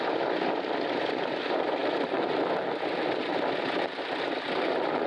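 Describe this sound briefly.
Engines of vintage tractors, including small Fordsons and Nuffields, running steadily as the tractors drive past one after another on a gravel road.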